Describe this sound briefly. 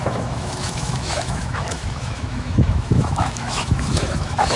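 Two Great Danes play-wrestling.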